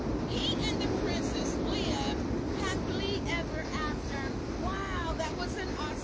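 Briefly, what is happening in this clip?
Busy city street din: a steady rumble of traffic with many people talking nearby, no single voice standing out.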